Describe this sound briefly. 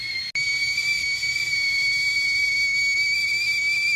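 Stainless steel stovetop kettle whistling at the boil.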